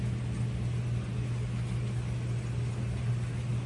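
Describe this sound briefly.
Aquarium air pump humming steadily, with air stones bubbling in the tank.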